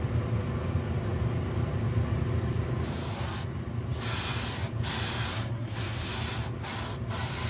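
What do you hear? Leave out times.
Dual-action airbrush hissing as it sprays water-based paint in short passes.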